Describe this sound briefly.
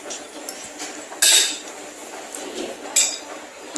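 Fork and spoon clinking and scraping against a plate while eating, a handful of sharp clinks at uneven intervals.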